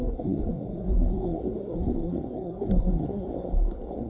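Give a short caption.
Muffled underwater rumble and gurgling of water heard through a submerged camera.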